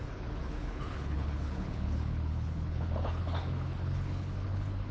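A motor vehicle engine running close by in street traffic, a steady low hum that grows louder about two seconds in.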